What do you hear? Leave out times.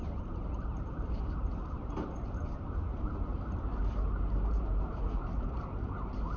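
Steady hubbub of a crowd of people talking outdoors.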